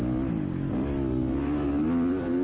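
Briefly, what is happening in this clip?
Dirt bike engine being ridden hard, its pitch climbing and falling again several times as the throttle is opened and rolled off, heard from a helmet-mounted camera.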